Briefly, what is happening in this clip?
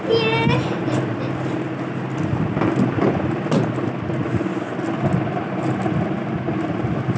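A cardboard toy box handled and opened, with scattered knocks and clicks over a steady background hum.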